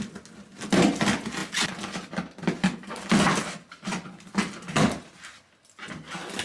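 Tape and clear plastic on a cardboard box being slit with a small blade and torn open by hand: a run of irregular ripping and crinkling bursts, about one or two a second, with the cardboard knocked about.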